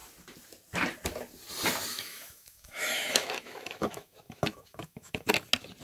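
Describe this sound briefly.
Handling noise from a hand-held camera being carried and set down on a workbench: scattered knocks, bumps and rubbing.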